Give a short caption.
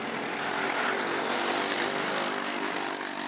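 Racing kart engines running at speed around the track, their buzzing note swelling and fading as karts go by.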